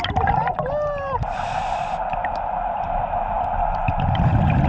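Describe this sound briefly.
Scuba diver breathing through a regulator underwater.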